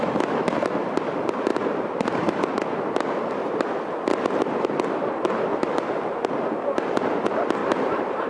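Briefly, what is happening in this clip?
Fireworks display: aerial shells bursting and crackling in a dense, continuous barrage of bangs with no let-up.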